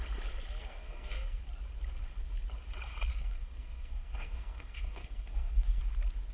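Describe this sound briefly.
Water sloshing and splashing as a seine net is hauled by hand through a shallow, weedy fish pond by someone wading, with a steady low rumble underneath and a few sharper splashes.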